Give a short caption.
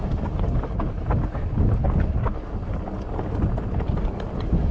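Polygon Siskiu T8 full-suspension mountain bike descending a steep, loose, rocky trail: the tyres crunch over rock and gravel and the bike rattles with many small knocks, over a steady low rumble of wind on the microphone.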